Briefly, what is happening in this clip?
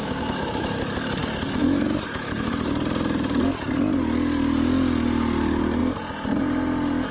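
FPV quadcopter's motors and propellers buzzing. The pitch swings up and down with the throttle.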